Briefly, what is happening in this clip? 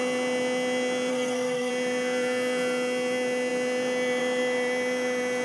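A male Carnatic singer holds one long, steady note over the drone of a tambura, with the wash of ocean waves underneath.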